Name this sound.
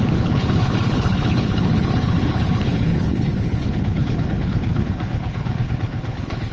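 rumble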